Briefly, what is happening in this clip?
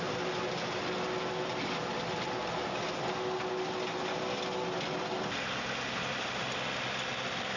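John Deere 1025R compact tractor's three-cylinder diesel running steadily under load. It drives a Tufline RTM72 PTO rotary tiller whose tines churn through the soil.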